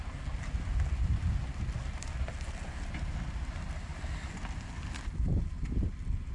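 Wind buffeting the microphone outdoors: an uneven low rumble that swells in gusts about half a second in and again near the end, with a few faint clicks.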